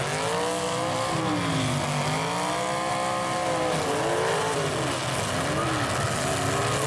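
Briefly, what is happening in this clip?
Several full-size demolition derby cars' engines revving in the arena, their overlapping pitches rising and falling, over a steady din of noise from the packed grandstand crowd.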